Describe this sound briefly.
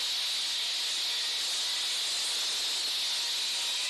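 Drum floor sander sanding a worn veneer parquet floor.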